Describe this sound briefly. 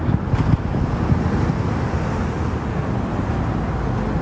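Steady road traffic noise from passing cars.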